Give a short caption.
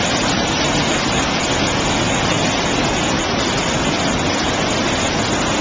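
Iguazu Falls, with heavy, muddy brown water pouring over the cascades, makes a steady, unbroken rush of falling water that does not change throughout.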